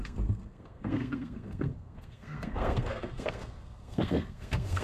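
Clattering handling noise with several sharp knocks, strongest near the end: a group 27 lead-acid battery being lifted out of a plastic RV battery box.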